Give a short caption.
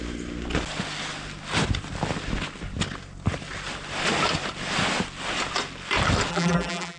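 A snow shovel crunching into packed snow, a quick run of short crunches.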